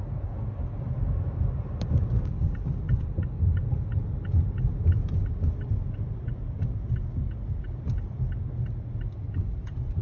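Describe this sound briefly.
Car cabin noise while driving.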